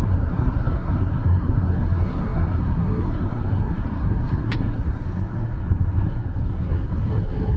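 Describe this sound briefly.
Steady low rumble of motor vehicles.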